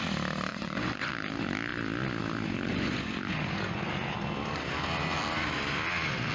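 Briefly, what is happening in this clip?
Several motocross bike engines, among them a two-stroke Honda, revving hard as the bikes race past. The pitch climbs and drops again and again with each throttle change.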